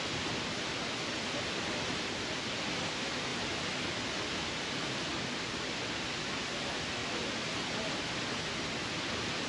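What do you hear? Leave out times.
Large waterfall: falling water making a steady, loud, even rush with no breaks.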